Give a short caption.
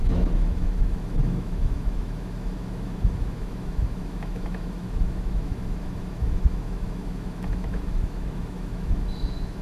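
A steady low rumble of background noise.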